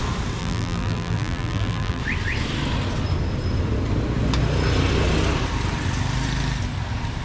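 Busy street traffic: engines of motorcycles and auto-rickshaws running close by in a steady low rumble that swells a little about four and a half seconds in.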